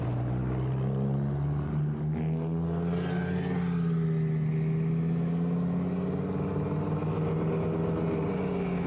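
Lamborghini Huracán's V10 engine with an aftermarket exhaust, driven slowly at low revs: a steady, deep exhaust drone whose pitch wavers gently up and down.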